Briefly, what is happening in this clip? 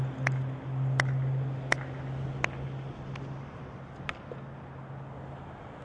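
Skateboard deck slapping and clacking on pavement in trick attempts.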